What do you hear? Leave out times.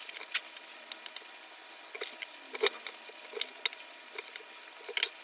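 Close-up eating sounds: scattered small clicks and taps of metal chopsticks and a fork against a glass plate, with soft chewing in between.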